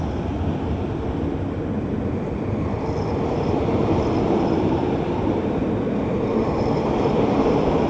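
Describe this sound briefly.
SNCF BB 7600-series electric locomotive moving off with a train of VB2N double-deck coaches.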